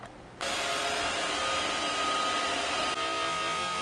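An electric motor whirring steadily with a high whine, switching on abruptly about half a second in; its sound changes slightly about three seconds in.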